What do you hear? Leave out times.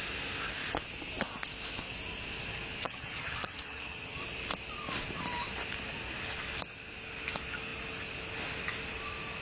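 Steady, high-pitched chorus of jungle insects, crickets or cicadas, trilling without a break. A scattering of sharp clicks stands out above it now and then.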